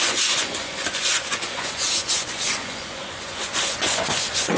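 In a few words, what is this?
rag wiping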